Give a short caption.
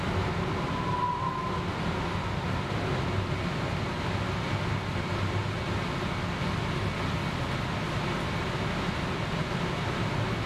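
Steady rumble of a DART light-rail car running along the track, heard from inside the car.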